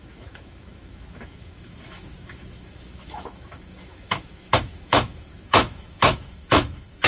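A blade chopping with sharp, evenly spaced strikes, about two a second, starting about four and a half seconds in. Before the chopping, a faint steady high-pitched insect drone.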